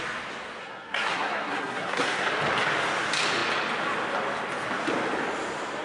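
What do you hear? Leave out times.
Ice hockey play in an indoor rink: sticks, puck and skates knock and scrape in front of the net, with several sharp hits.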